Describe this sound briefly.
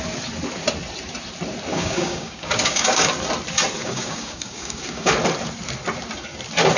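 Cats eating from a plastic bag on a tiled floor.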